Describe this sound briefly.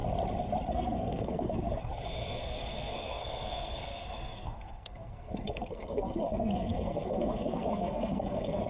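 Scuba diver breathing through a regulator underwater.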